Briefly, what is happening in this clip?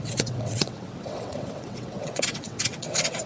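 Whittling knife slicing thin shavings from a small carved wooden figure: irregular runs of short, crisp snicks, one per cut.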